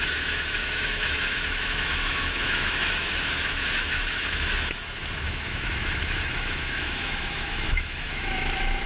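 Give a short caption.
Racing kart engine running hard at speed, heard from on board the kart.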